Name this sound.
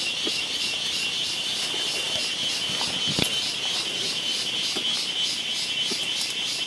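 insects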